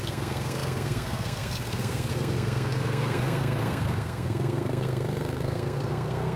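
An engine idling steadily close by, a low pulsing drone, over the sizzle of dough frying in a wide basin of oil.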